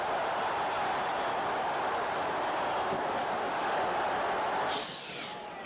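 Football stadium crowd cheering a goal, a loud steady roar that drops away suddenly about five seconds in.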